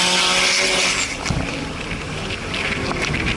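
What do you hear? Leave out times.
Porsche flat-six engine heard from inside the cabin, revving up under hard acceleration over loud wind and road noise.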